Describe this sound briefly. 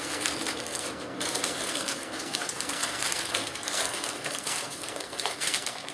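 Baking parchment being peeled slowly off a freshly baked sponge sheet, crackling and rustling as it comes away.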